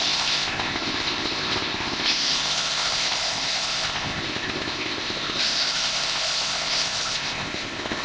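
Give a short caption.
Homemade circular saw bench, driven by a belted engine, ripping Jenitri wood boards.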